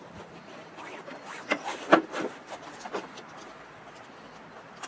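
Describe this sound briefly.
Nylon fabric and webbing of a MOLLE rucksack being handled, rustling and rubbing irregularly, with a few sharp clicks.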